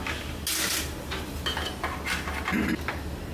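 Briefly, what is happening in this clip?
Kitchen handling sounds of lasagna assembly: pasta sheets pressed into metal baking pans and a ladle scooping meat sauce, with scattered light clatters and scrapes over a low steady hum.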